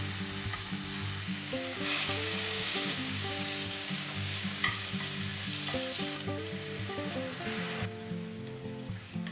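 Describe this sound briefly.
Garlic and shepherd's purse greens sizzling in hot olive oil in a stainless steel frying pan while being stirred with a wooden spatula.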